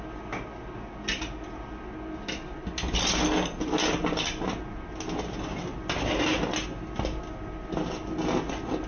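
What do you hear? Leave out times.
Steel roller chain clinking and clanking against a steel workbench and bar as it is handled. There are irregular sharp metal clicks.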